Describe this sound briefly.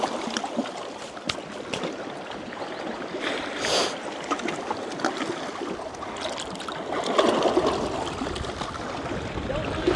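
Small waves lapping and gurgling against shoreline rocks, with a few brief sharper splashes or knocks scattered through.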